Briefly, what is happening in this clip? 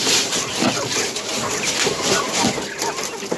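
Caged Texas quail chirping and clucking, over rustling and clicking as grain feed is tipped from a plastic bag into the cage's feeder trough.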